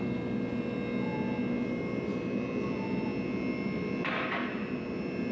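Electric hydraulic power unit of a two-post vehicle lift humming steadily as it raises a side-by-side, with one sharp clack about four seconds in.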